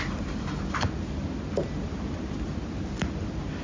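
Four short, sharp clicks spread over a few seconds, over near silence, as hard slabs of dried mochi (rice cake) are snapped into pieces by hand.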